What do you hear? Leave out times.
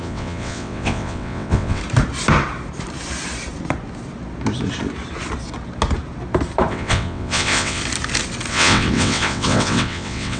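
Cardboard shoebox being opened, with a few sharp knocks as the lid is handled.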